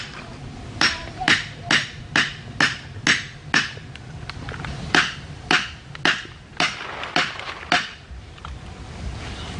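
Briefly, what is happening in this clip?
Bamboo stakes being knocked into the ground.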